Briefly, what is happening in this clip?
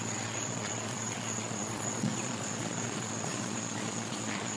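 Insects making a steady high-pitched drone over quiet outdoor background.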